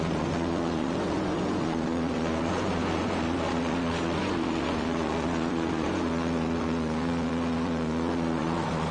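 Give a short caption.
Cessna Skyhawk's piston engine and propeller running steadily at climb power just after takeoff, a constant drone heard from inside the cabin.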